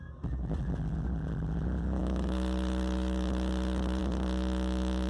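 Six 12-inch DS18 subwoofers powered by a SounDigital 8000 amplifier playing an SPL burp: a loud, sustained low bass tone. It starts about half a second in, wavers briefly, then holds one steady pitch.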